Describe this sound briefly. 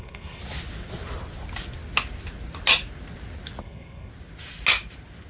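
Five or so sharp, separate clicks and taps of small metal hand tools being handled and set down on a work mat, with quiet between them.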